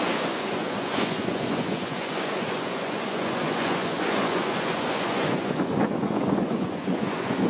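Typhoon wind blowing loud and unbroken, with stronger gusts swelling now and then, mixed with driving rain and wind buffeting the microphone.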